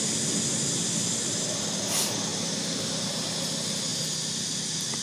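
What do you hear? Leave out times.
Steady outdoor insect chorus, a high even drone of several tones, over open dry woodland.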